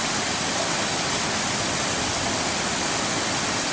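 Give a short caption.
A steady, even rushing noise that does not change, with a couple of faint ticks.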